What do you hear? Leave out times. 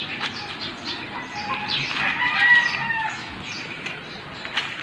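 Roosters crowing from the neighbourhood.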